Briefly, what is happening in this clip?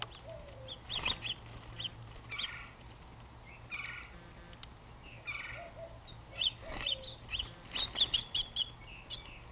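Small birds at a hanging seed feeder: scattered short chirps and several brief bursts of wing flutter as they land and take off, with a few sharp clicks.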